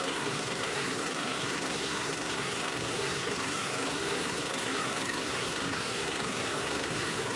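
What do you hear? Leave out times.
Engine of an outrigger boat (bangka) running loud and steady while underway, heard from aboard the boat.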